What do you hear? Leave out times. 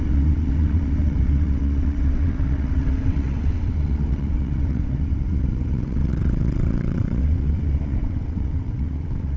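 Motorcycle engine running under way, heard from the rider's seat.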